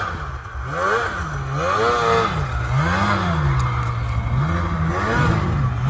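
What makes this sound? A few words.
snowmobile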